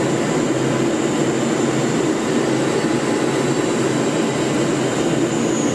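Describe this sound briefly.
Steady drone of an aircraft's engine and rushing air, heard from on board in flight, with a thin high whine that dips slightly in pitch now and then.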